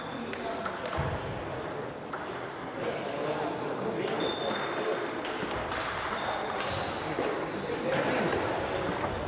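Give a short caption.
Table tennis balls clicking off bats and tables at several tables, with background chatter.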